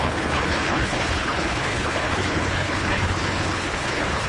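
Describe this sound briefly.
Steady rushing vehicle noise with a low hum beneath it, at a closed railway level crossing.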